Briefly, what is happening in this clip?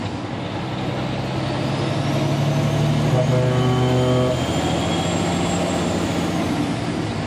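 Turbocharger whistle of a 2006 Peterbilt 379 diesel heard from inside the cab, rising in pitch each time the engine pulls and falling away when it lets off, over steady engine and road noise. The engine note climbs and drops repeatedly as the truck works through the gears.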